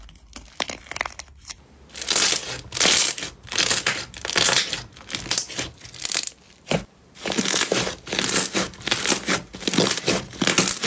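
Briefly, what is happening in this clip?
Hands tearing, squeezing and pressing slime, giving dense crackling, crinkling and tearing sounds.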